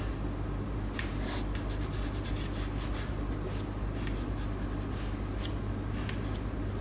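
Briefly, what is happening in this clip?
Soft pastel stick scratching and rubbing across paper.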